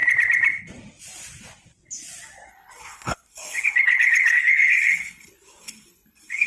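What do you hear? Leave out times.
Yellow-vented bulbul (trucukan) calling.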